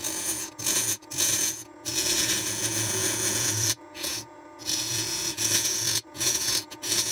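Wood lathe running with a steady low hum while a gouge cuts the spinning wild olive bowl blank, the cutting noise coming in bouts of a second or two with short breaks between passes.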